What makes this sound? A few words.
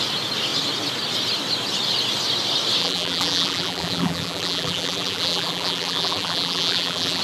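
insects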